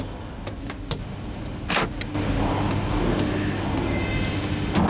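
A few faint clicks, then a single sharp knock about two seconds in, then a steady low room hum, with a louder thump at the very end.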